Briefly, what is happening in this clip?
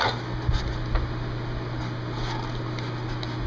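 A few faint clicks and taps as an AK-74 magazine is handled, over a steady low hum.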